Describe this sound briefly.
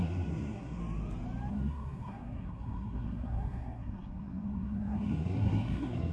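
Off-road 4x4's engine revving up and down over and over as it works along the trail, with a whine rising and falling in step with the revs.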